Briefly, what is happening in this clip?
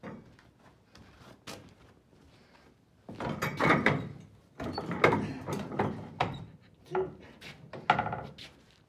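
Plastic hood and body panels of a snowmobile being handled and pressed into place: a string of irregular knocks and rattling thuds, in two clusters with a quieter stretch of small clicks between.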